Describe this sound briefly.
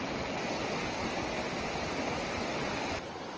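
Shallow mountain stream flowing over stones and riffles.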